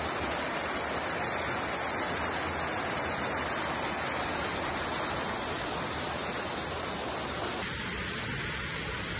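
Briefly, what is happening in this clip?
An engine running steadily.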